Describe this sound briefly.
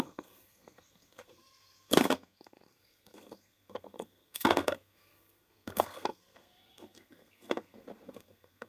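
A series of sharp knocks and scrapes as a wet stone is moved and turned with metal blades on a hard surface.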